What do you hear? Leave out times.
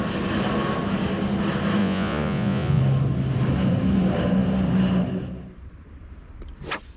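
Twin-engine propeller plane flying overhead.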